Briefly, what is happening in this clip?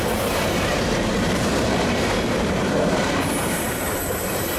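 A CN grain train's cars rolling past in a steady rumble, with high-pitched steel wheel squeal that comes and goes several times.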